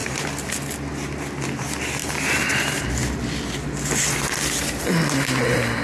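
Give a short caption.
Newspaper pages rustling and crinkling as they are handled and turned, with scattered small clicks and crackles.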